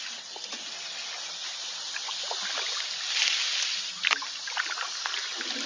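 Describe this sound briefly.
Paddling sounds from a small paddle boat in a narrow, shallow stream.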